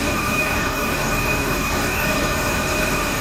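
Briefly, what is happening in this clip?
Helicopter in steady flight: the turbine's constant high whine over the even rush of engine and rotor noise, with no change in pitch.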